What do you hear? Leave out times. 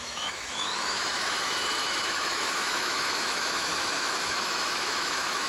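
Makita 165 mm electric circular saw running free with no load, a steady high motor and blade whine.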